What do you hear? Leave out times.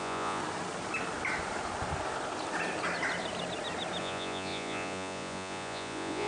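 Small birds chirping.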